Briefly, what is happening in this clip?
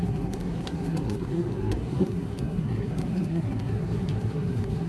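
Airbus A320 cabin noise over the wing during landing and rollout: a steady rumble of engines and rushing air.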